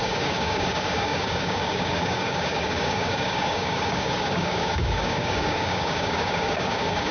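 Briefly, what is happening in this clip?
Spätzle frying in butter in a pan, a steady hiss, with a wooden spatula knocking against the pan now and then as they are stirred.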